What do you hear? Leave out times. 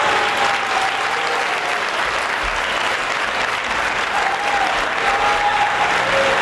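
Audience applauding loudly in a theatre, with a few voices calling out in the crowd.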